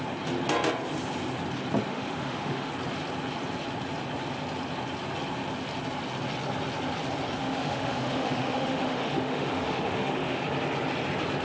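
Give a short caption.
QX-608 brush potato washing and peeling machine running: a steady motor hum under the hiss of the water spray and potatoes tumbling on the rotating brush rollers.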